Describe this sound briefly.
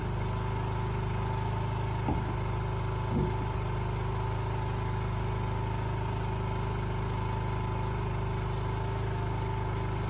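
Small gas engine of a hydraulic log splitter running steadily.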